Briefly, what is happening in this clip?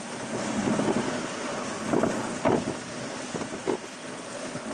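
Dog sled running over snow: a steady scraping hiss from the runners, broken by irregular knocks and rattles from the sled.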